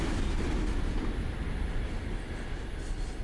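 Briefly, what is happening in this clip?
Freight train container wagons rolling past, a steady low rumble with wheel clacks as the bogies cross rail joints.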